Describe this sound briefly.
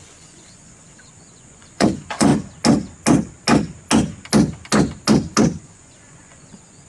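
Wood being chopped with a blade: two short groups of strikes.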